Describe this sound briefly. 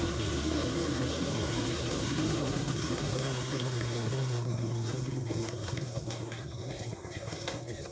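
Motorcycle engine running as the bike rides a rough dirt track.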